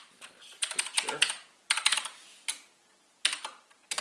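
Computer keyboard being typed on: quick clusters of key clicks with short pauses between, ending with a single keystroke near the end.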